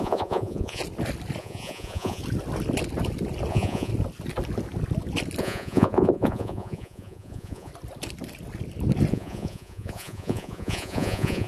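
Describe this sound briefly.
Wind buffeting the microphone in irregular gusts over water splashing around the hull of a small outrigger canoe at sea.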